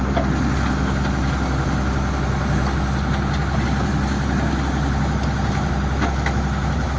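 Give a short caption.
Hitachi hydraulic excavator's diesel engine running steadily as the boom and bucket work.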